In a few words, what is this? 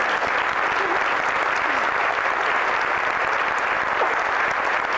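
audience applause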